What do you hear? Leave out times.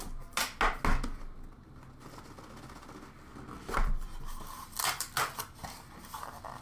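Cardboard trading-card box being opened by hand: scraping and sliding cardboard with crinkling wrapper, broken by several short sharp taps and knocks as the box is handled.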